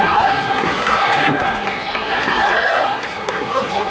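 Men's voices shouting from the crowd and corners during a cage fight, several calls held long, over steady crowd noise, with a few faint sharp knocks.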